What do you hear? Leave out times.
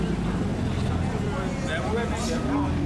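A BMW M4's twin-turbo straight-six accelerating away from a slow corner.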